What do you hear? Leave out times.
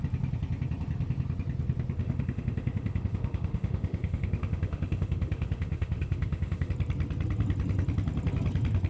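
A motorcycle engine runs steadily at idle, a dense, even run of low firing pulses.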